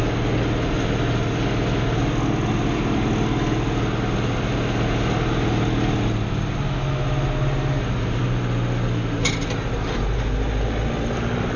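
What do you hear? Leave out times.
Fiatagri 88-94's 3.9-litre turbocharged diesel engine running steadily under load, heard from inside the cab while it drives a BCS Neva R8 eight-disc mower.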